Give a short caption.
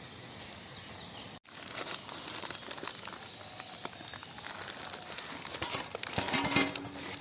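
Charred bamboo cooking tube being handled and opened over a steel plate: crackling, scraping and clicking of the burnt bamboo.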